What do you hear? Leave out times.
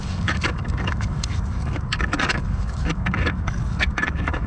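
Irregular metallic clinks and taps of a wrench on black steel gas pipe fittings at a gas meter as the joints are turned and tightened, over a steady low rumble.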